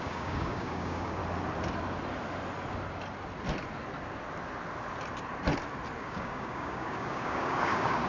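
Outdoor city traffic noise, a steady wash of passing road vehicles, with two short sharp clicks about three and a half and five and a half seconds in. The sound fades away at the end.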